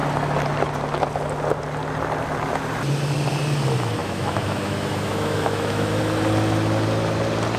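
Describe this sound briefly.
Pickup trucks and a Jeep driving past on a gravel road, engines running steadily under the crunch and rumble of tyres on gravel.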